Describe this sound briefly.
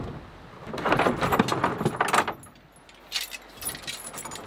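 Camping gear being pulled out and moved about in a van's rooftop cargo box: irregular knocks, clatter and rustling, starting and stopping throughout.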